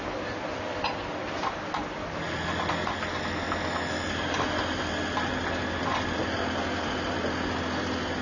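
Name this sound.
electric motor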